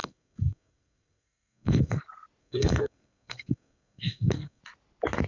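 Irregular clicks and knocks, about a dozen of them, from a computer mouse being handled and clicked.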